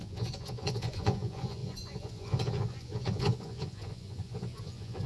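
Small ride-on tourist train rolling across paving blocks: a steady low rumble with irregular rattles and knocks from the carriages.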